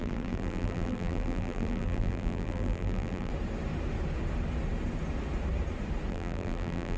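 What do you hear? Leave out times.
Running noise inside a cable-hauled airport people-mover car travelling along its guideway: a steady, even rumble with a low hum.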